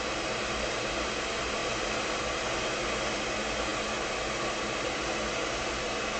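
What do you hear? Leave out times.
Steady rush of blown air drying a chip carrier after its IPA rinse, with a faint low hum under it.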